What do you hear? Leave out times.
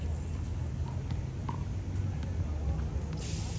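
Outdoor court ambience: indistinct distant voices over a low steady rumble, with scattered short knocks.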